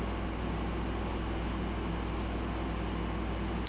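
Steady background hum and hiss in a pause between speakers, with no other sound events.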